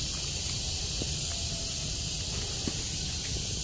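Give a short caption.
Steady, high-pitched drone of an insect chorus, even and unbroken throughout, with a few faint clicks.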